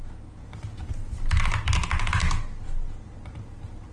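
Computer keyboard typing: a quick run of keystrokes lasting about a second, entering a short word, with a few lighter key clicks just before it.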